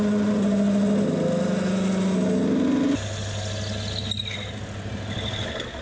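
Warco WMT 300 lathe running as a large twist drill in its tailstock bores out a hole in a bar, giving a steady motor drone. The spindle speed is a bit high for the job. About two and a half seconds in, the drone drops in level and falls to a lower pitch, then slowly fades.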